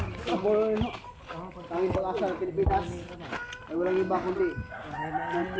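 Roosters crowing several times, with people's voices underneath and a couple of sharp knocks, one near the start and one about three seconds in.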